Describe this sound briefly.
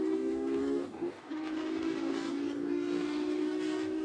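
MH Drift 150 motorcycle engine running hard under way with a steady droning tone.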